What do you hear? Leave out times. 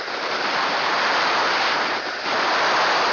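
Rushing wind noise from air streaming over a camera mounted on a model glider's fuselage in flight, steady and loud, with a few brief dips as the glider manoeuvres.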